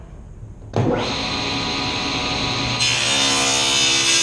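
Table saw switched on about a second in, its motor spinning up to a steady whine. About two seconds later the blade starts rip-cutting a strip of wood fed with a push stick, adding a louder, brighter cutting noise.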